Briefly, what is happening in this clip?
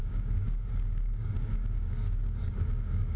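Steady cockpit noise inside a Cessna Citation X business jet on final approach to landing: a deep, even rumble of engine and airflow, with a fainter steady hum higher up.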